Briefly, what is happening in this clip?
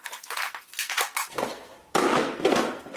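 Clear plastic small-parts organizers and a plastic divider being handled and set into a DeWalt ToughSystem 2.0 tool box.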